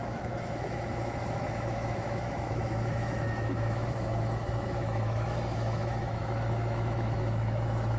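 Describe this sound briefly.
JCB 3DX backhoe loader's diesel engine running steadily as the backhoe digs and dumps mud, swelling a little as it takes the load.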